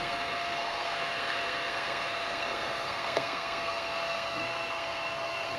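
Steady whirring hiss with a thin, unchanging whine running under it, like a small cooling fan on electrical charging equipment.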